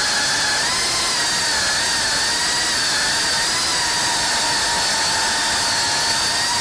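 Brushless motors and propellers of a GEPRC Cinelog cinewhoop FPV drone in flight, heard from the camera on board: a loud, steady, high-pitched whine over a rushing hiss, its pitch wavering slightly as the throttle shifts.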